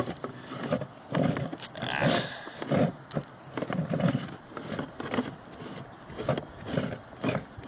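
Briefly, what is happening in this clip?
Push cable of a sewer inspection camera being fed by hand down a drain pipe: a continuous run of rapid, irregular clicks, knocks and scraping.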